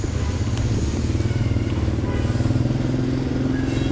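Motorcycle engine running steadily, a low even hum.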